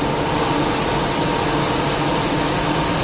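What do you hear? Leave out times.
SCR rotary screw air compressor running steadily inside its sound-attenuating cabinet: a constant hum with a steady whine over it.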